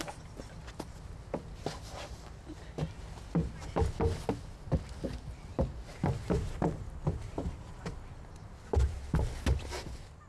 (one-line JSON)
{"title": "munich - playground01", "date": "2010-11-17 13:30:00", "description": "playground sounds, munich, lela", "latitude": "48.16", "longitude": "11.58", "altitude": "517", "timezone": "Europe/Berlin"}